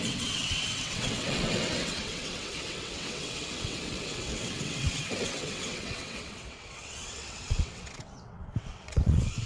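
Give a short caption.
GMade R1 RC rock buggy driving, its electric motor and gearbox whining in spells as the throttle comes on and off, with short pauses.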